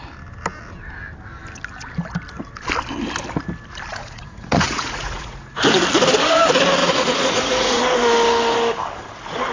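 Pro Boat RC speedboat running on a 6S battery, taking off across the water: about five and a half seconds in its electric motor's whine comes in loud with the rush of water and spray, holds for about three seconds and fades, then rises again more softly near the end. Before it, small clicks and a sharp knock.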